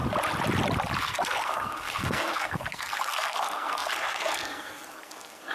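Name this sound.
water splashing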